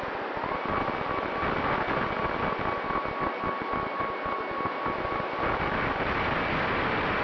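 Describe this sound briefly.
FPV quadcopter's brushless motors and propellers whining in flight, picked up by the onboard camera with heavy wind rush.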